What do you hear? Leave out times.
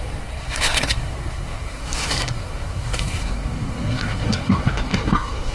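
Grilled steaks and foil-wrapped potatoes being lifted off a charcoal grill's metal grate with tongs: scattered clicks and scrapes of metal on the grate, with faint sizzling from the coals.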